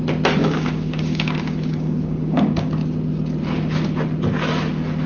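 Soft rustling and scraping of a crumbly flour, oil and egg mixture being worked by hand in a plastic bowl, with a few light knocks, over a steady low hum.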